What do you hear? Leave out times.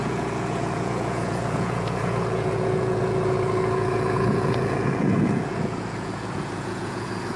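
BMW M5 F10's twin-turbocharged 4.4-litre V8 idling steadily.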